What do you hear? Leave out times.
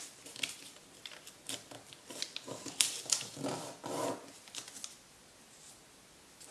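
Sheet of kraft paper faintly crinkling and crackling as it is folded and creased by hand.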